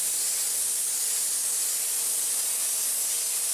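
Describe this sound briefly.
Compressed-air paint spray gun spraying epoxy primer: a loud, steady hiss of air and atomised paint.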